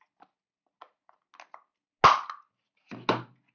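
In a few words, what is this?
corner rounder punch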